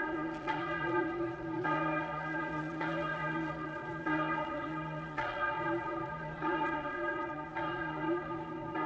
munich, 2008, marianplatz bells, invisisci